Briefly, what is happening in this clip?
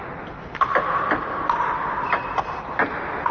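Table tennis ball clicking off rubber bats and the table in a chopping rally.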